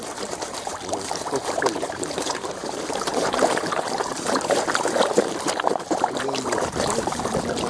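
Many koi gulping at the water's surface with open mouths: a dense, continuous, irregular wet smacking and splashing of countless small gulps.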